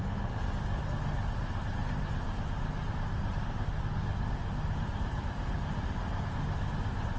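Stationary diesel passenger train idling: a steady, even low engine hum.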